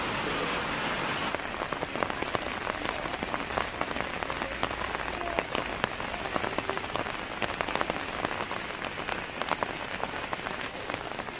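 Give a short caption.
Rain falling on wet leaves and plants, with many separate drops tapping.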